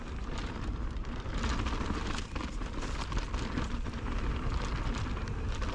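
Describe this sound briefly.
Wind rushing over the microphone and a downhill mountain bike clattering over rough trail at speed: a steady, loud low rumble with constant rattling.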